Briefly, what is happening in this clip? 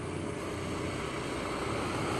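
Small inboard motor pushing a fishermen's bamboo raft, running steadily under way.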